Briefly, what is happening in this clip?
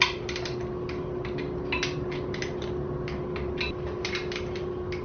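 Click-type torque wrench ratcheting on LS1 main bearing cap bolts as they are tightened to 15 foot-pounds, an irregular run of sharp metallic clicks. A steady low hum runs underneath.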